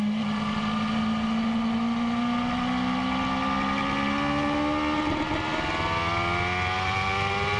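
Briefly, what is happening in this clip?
BMW S1000RR inline-four engine running hard on track.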